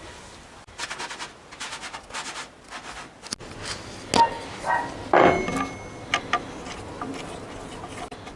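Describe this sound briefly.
Steel wrench, nuts and bolts clinking and knocking against each other and a wooden workbench as bolts are fitted through boards and tightened by hand.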